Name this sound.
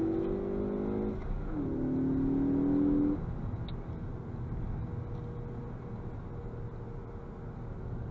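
car engine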